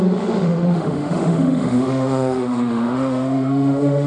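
Rally car engine running hard, its pitch dipping about three seconds in and then climbing steadily as the car accelerates away.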